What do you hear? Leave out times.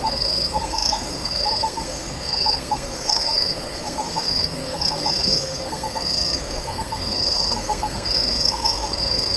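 Insects chirping in a steady, pulsing chorus.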